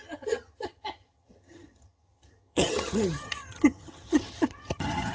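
Men's voices and laughter, a short silence, then more voices; near the end, after a cut, a boat motor starts running steadily under them.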